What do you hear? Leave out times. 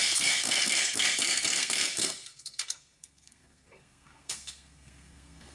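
Pneumatic air hammer rattling against a tubular steel lower control arm in short bursts, driving out the nuts welded into the arm.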